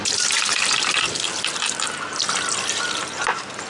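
Water splashing and sloshing in a bowl as freshly cut prawns are rinsed by hand, busiest over the first two seconds, with a single sharp knock near the end.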